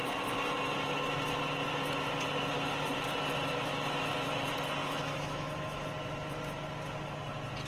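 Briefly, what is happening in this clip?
New Holland T7 tractor's diesel engine running steadily under load, heard from inside the cab, as it pulls a three-point tile plow through the soil.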